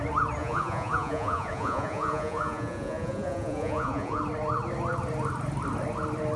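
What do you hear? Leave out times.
Police siren in a fast yelp.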